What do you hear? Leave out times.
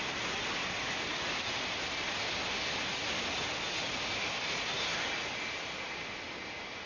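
E2 series Shinkansen passing through a station at high speed without stopping.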